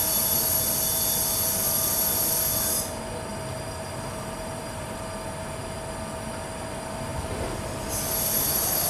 Mews Rd, Fremantle WA, Australia - Little Creatures Brewery - External Tank Sounds
Strange noises from what sounds like gas pumping into what appears to be beer brewing tanks.
16 November 2017